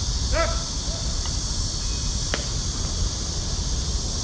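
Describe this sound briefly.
Steady high-pitched drone of insects with wind rumble on the microphone.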